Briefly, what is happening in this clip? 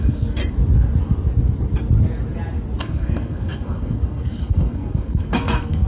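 A utensil clinking and scraping against a stainless steel mixing bowl while stirring a melted-butter, cheese and herb mixture: scattered clinks.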